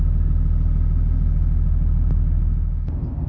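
Trawler yacht's diesel engine running with a steady low drone. About three seconds in, the drone drops away abruptly at a click, leaving a quieter low hum.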